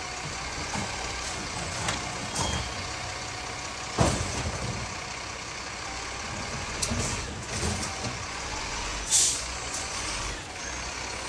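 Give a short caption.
Diesel garbage truck running.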